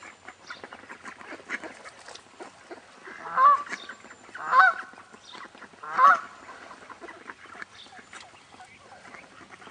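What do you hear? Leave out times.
A group of mallard ducks calling over a continuous soft chatter of short sounds.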